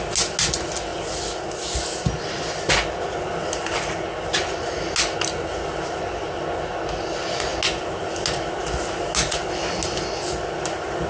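Samsung Galaxy A50's plastic housing clicking sharply as fingers press it together along the edge, about a dozen irregular clicks, a quick run of three at the start. The clicks are the housing's clips snapping into place during reassembly.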